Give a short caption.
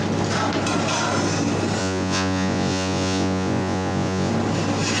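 Wire curd harp being drawn through fresh feta curd in a stainless steel cheese vat, its metal frame scraping and clinking against the vat's sides now and then.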